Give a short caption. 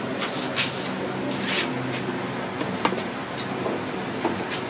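Steel kitchenware handled as a colander is set out for straining boiled potato strips: scattered light clicks and knocks.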